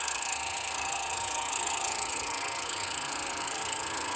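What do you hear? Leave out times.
Electric drive motor and 2-speed gearbox of a 6x6 RC truck running steadily at one speed, giving an even whine over a high hiss.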